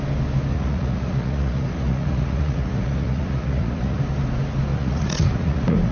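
Steady low mechanical hum in the room, with a short sharp knock about four and a half seconds in and a louder dull thud about a second later as a ceramic mug is lowered and set down.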